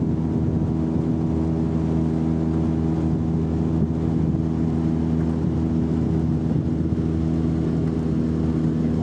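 Outboard motor of a coaching launch running at a steady cruising speed, a constant even drone with no change in pitch, as it follows the rowing shells.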